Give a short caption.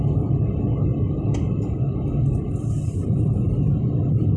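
Inside a taxi cabin.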